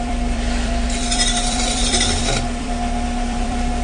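Electric potter's wheel running with a steady hum, while a hand tool rubs against the spinning wet clay, a hissing rub from about a second in to about two and a half seconds.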